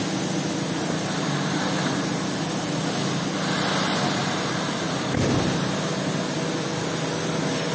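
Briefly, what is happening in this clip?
Rug-washing machine's two electric motors and worm gearboxes running steadily, spinning scrubbing brushes over a wet, soapy rug, with a wet swishing noise. A few sharp knocks stand out from the steady hum.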